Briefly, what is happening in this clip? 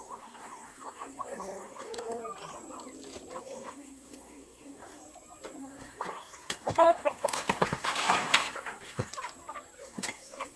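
Domestic chickens clucking in a run of short, repeated calls.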